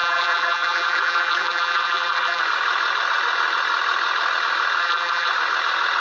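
Märklin LINT model railcar's sound decoder playing a steady diesel engine idle through its small built-in loudspeaker while the model stands still.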